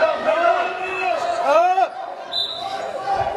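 Short, squeaky arched tones of wrestling shoes and bodies on the mat during a match, the sharpest about halfway through, mixed with scattered voices echoing in the gym.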